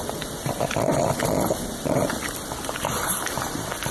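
Pug chewing a crunchy treat, in irregular bursts of munching.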